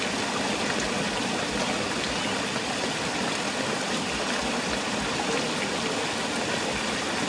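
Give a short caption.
Water from a large marble fountain splashing steadily, an even, unbroken rush.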